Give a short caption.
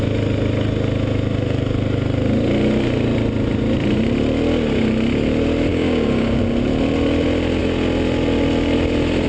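Honda 500 Trail Edition ATV engine running under way on a gravel trail.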